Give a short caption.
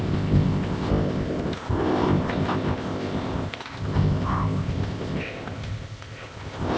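Snowboard sliding and scraping down a snow couloir.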